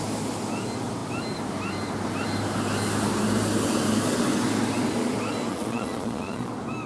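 Outdoor traffic noise: a steady wash with a low engine hum that swells in the middle as a vehicle passes, then eases. Over it, a short high chirp repeats evenly about twice a second.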